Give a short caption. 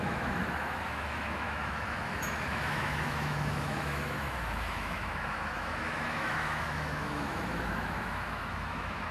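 Road traffic passing.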